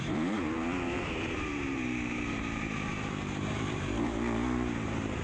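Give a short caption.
Husqvarna FC250's 250 cc four-stroke single-cylinder engine being ridden hard on a motocross track, its pitch climbing and dropping again and again as the throttle is opened and shut through the turns and straights.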